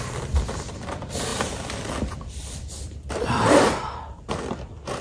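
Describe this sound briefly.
A model train set's box set down on a wooden floor with a thump.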